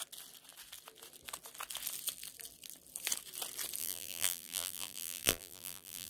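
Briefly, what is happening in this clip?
Bubble wrap crinkling and crackling in the hands as a small item is unwrapped. There are many small clicks and a few sharper snaps.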